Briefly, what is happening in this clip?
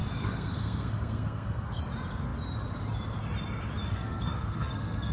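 Small birds singing and calling over a steady low background rumble.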